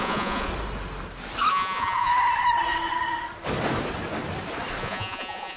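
Car tyres screeching in a hard skid for about two seconds, then a sudden crash as the car strikes something, with a noisy tail that fades away.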